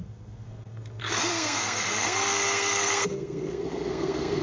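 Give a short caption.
Ryobi 18V ONE+ HP brushless chainsaw with a 10-inch bar.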